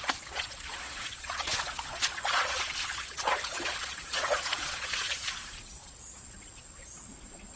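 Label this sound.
water splashing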